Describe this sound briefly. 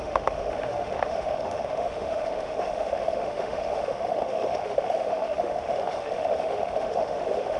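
A river flowing over rocks, a steady, even rush of water.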